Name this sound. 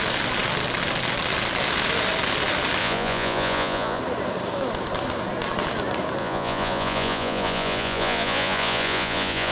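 firecracker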